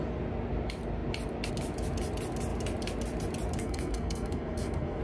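Fine-mist pump bottle of Charlotte Tilbury Airbrush Flawless Setting Spray sprayed many times in quick succession: short hissing spritzes, about four or five a second, starting about a second in.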